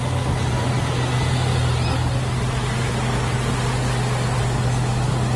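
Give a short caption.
Heavy earthmoving machine's diesel engine running steadily under work.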